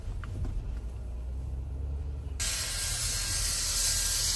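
Steam locomotive No. 3025 venting steam: a loud, steady hiss comes on suddenly about two and a half seconds in, over a low rumble heard from inside the car.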